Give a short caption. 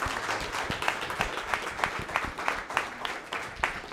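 Audience applauding in a lecture hall.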